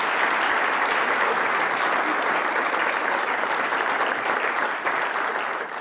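Audience applauding, a steady dense patter of many hands clapping that cuts off suddenly near the end.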